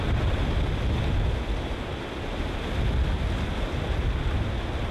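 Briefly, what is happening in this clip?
Water pouring over a weir into a churning pool: a steady rush.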